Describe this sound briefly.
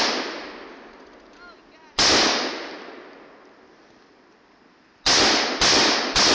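Gunshots from an AR-15-style rifle.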